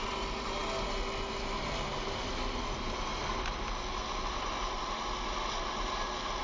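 Steady road and engine noise of a car driving along at even speed, heard from inside the cabin.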